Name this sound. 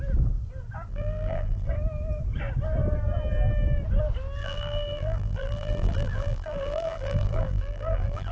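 beagle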